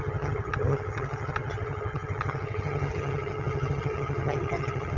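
TVS Jupiter ZX scooter's small single-cylinder four-stroke engine idling steadily with an even, rapid pulse.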